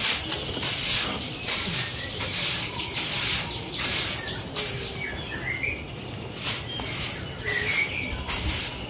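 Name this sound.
broom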